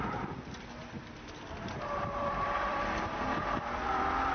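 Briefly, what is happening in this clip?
BMW E36 M3's straight-six engine running hard under the rumble of road and wind noise inside the cabin.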